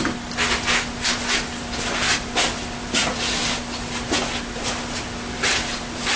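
Irregular light clicks and taps of small tools and parts being handled on a workbench, over a steady electrical hum.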